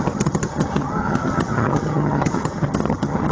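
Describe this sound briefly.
Large aerial fireworks display going off without pause: a dense, rapid barrage of bangs and crackling.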